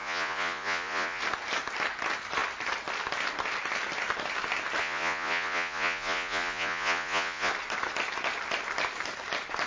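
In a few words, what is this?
applause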